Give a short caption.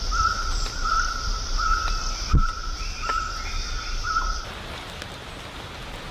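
Tropical forest ambience.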